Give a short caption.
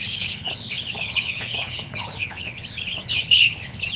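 A flock of young chicks peeping constantly, with hens clucking in short calls.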